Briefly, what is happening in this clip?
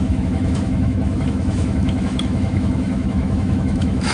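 A machine running with a steady low hum, with a few light clicks.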